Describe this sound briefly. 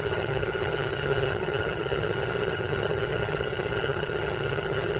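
Airmobil 432 pneumatic drill rigs drilling into a rock slope: a loud, steady, unbroken machine noise with a constant whine over a low hum.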